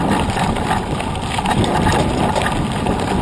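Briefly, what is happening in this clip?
Mountain bike running over a rough gravel and dirt track, heard from a camera mounted beside the knobby front tyre: constant rumble and rattle from the tyre and frame, with wind buffeting the microphone.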